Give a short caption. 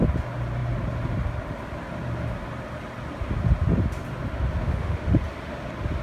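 A steady low mechanical hum, like a fan or air conditioner running.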